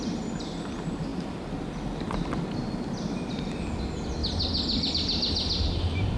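Several songbirds singing in a spring woodland, a scattered mix of short calls, with one bird's rapid trill of about ten notes around the middle. A low rumble rises under the birds in the second half.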